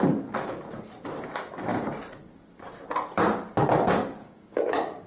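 Hard plastic toolbox tray being lifted and moved about in the box: a string of plastic clunks and short scrapes, the loudest two a little past the middle.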